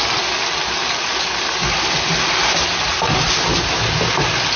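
Cauliflower florets sizzling in a pan of hot tomato sauce while being stirred with a wooden spoon, with a steady frying hiss. A few short knocks of the spoon against the pan come about three to four seconds in.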